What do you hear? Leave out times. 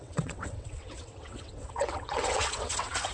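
A Labrador wading and splashing in a shallow, stony brook.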